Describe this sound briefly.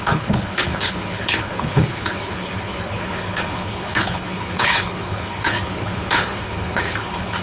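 Metal potato masher knocking and scraping against the sides and base of a pressure cooker while mashing boiled vegetables, in irregular clicks and knocks. A steady low hum runs underneath.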